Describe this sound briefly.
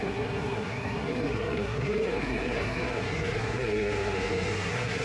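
SJ double-deck electric multiple unit running past close by along the platform.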